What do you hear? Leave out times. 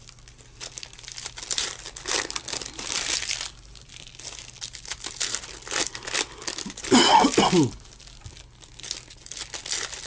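Foil trading-card pack wrappers being torn open and crinkled by hand, in a run of crinkling bursts.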